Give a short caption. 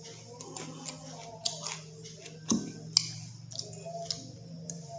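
Close-up chewing of food, with crunchy bites and sharp mouth clicks scattered through.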